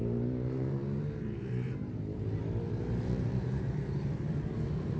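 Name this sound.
bus engine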